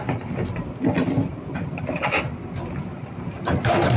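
Backhoe loader's diesel engine running steadily while its rear bucket digs and scrapes through broken concrete and rubble. There are several sharp crunches of bucket on debris, and the longest and loudest comes near the end.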